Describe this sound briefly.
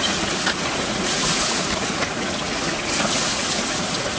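Sliced onions sizzling in a frying pan while a wooden spatula stirs them, with a handful of sharp clacks of the spatula against the pan.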